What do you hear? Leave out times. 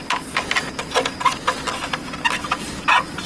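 Molding strip being pressed by hand onto the edge of a front bumper.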